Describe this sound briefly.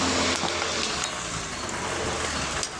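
Street noise with a vehicle engine running, broken by a few sharp knocks.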